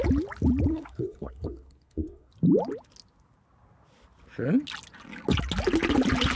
Air bubbles underwater, recorded from surface, gurgle, released from a hollow pot
Some small device with hollow space, put underwater and releasing the air. Bubbles recorded from above the water. Close. Gurgle.